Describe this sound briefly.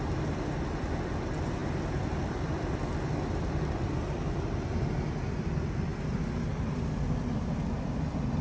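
Steady low rumbling noise inside a car with its engine running, with no distinct strokes or events.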